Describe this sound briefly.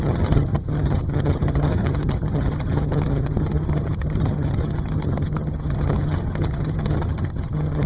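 Heavy wind buffeting the microphone at the open door of a fast-moving passenger train, over the train's steady running rumble.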